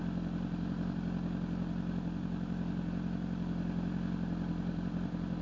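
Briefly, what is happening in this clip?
Honda CBR1000RR's inline-four engine idling steadily at full operating temperature while air is bled from its freshly refilled cooling system. The coolant is at about 222, and the owner suspects an air bubble in the system.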